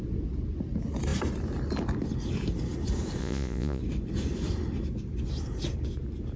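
Steady rain falling on pavement, with scattered sharp ticks of drops landing close by, a few louder ones about one to three seconds in.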